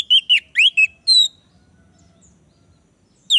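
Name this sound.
thrush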